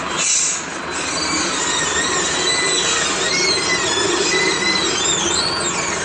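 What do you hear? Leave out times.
A compact wheel loader's diesel engine running steadily.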